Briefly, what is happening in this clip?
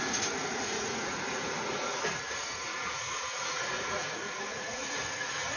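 Gas-welding torch flame hissing steadily as a filler rod is worked into a Honda Activa scooter engine casing.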